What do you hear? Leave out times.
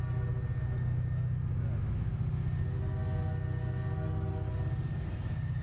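Lead EMD SD40-2 diesel locomotive sounding its multi-note horn in several blasts.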